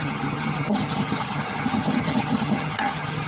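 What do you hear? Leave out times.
Wooden rolling pin rolling dough out thin on a marble counter: a steady low rolling rumble broken by occasional sharp clicks and knocks of the pin against the stone.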